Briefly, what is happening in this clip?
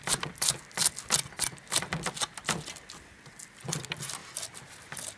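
Serrated saw spine of an S16 knife being scraped against the scales of a partly frozen fish on a wooden board.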